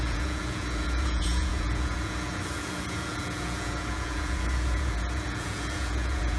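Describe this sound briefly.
Steady low machinery hum with an even hiss over it, the constant background drone of a machine shop.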